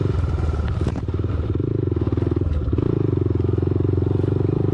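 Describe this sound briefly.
2008 Honda TRX400EX ATV's single-cylinder four-stroke engine running steadily at low trail speed.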